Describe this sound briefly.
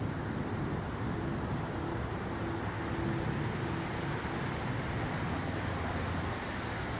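Low rolling rumble of distant thunder over a steady hiss of rain.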